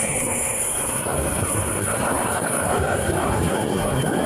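Electric skateboard riding on asphalt: Boundmotor hub-motor wheels with urethane sleeves rolling with a steady rumble, and a thin electric motor whine that slowly rises in pitch as the board speeds up.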